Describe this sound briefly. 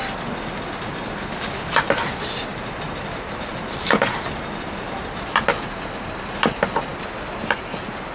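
Irregular sharp knocks and clacks, about a dozen, some in quick pairs, over a steady background hiss.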